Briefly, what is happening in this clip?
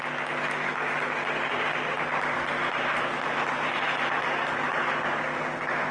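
Applause from many people, a dense steady clapping that goes on throughout, over a faint steady low hum.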